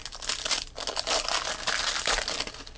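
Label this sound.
foil wrapper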